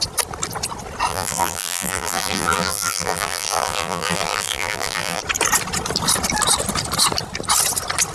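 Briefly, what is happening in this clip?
Close-miked ASMR eating: wet chewing, mouth clicks and smacks as fish biryani and fried fish are eaten by hand, in a dense, irregular run.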